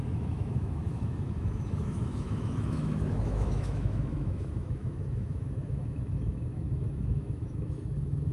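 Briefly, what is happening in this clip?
Steady low rumble of road traffic.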